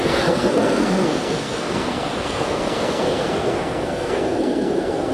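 Steady rush of breaking ocean surf, with wind buffeting the microphone.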